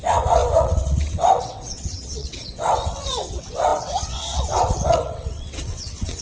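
A dog barking repeatedly, about six barks at uneven intervals.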